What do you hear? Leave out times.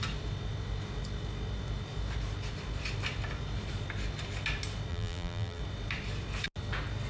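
A kitchen knife cutting the crusts off slices of white bread on a wooden cutting board: a few faint scattered scrapes and taps.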